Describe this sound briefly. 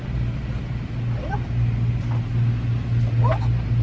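A steady low hum fills the shop.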